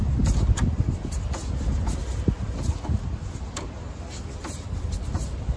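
Screwdriver tightening a hose clamp on a power steering hose: irregular small clicks and ticks over a low rumble.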